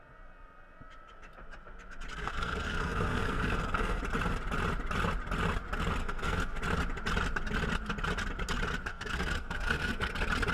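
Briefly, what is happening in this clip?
Grumman F8F Bearcat's Pratt & Whitney R-2800 eighteen-cylinder radial engine being started, heard from the cockpit: a faint whine as it is cranked.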